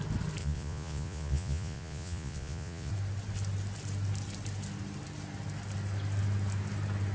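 Small campfire of wood embers crackling with scattered small snaps, over a steady low hum.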